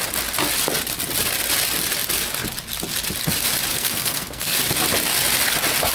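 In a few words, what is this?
plastic bag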